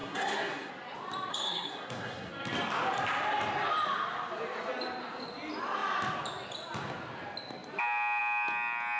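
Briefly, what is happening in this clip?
Gymnasium basketball game sound: spectators' voices and shouts over a basketball dribbling on the hardwood floor.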